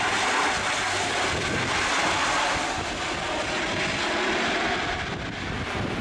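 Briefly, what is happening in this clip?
Airliner engines on a landing approach passing close by.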